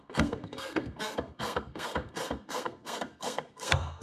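Hand ratchet clicking in rapid, even strokes, about five a second, as a bumper screw is driven in and snugged up.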